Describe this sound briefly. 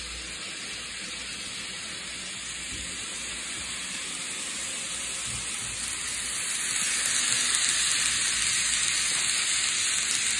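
N scale model freight train rolling along the track: a steady hiss from the small wheels and running gear on the rails.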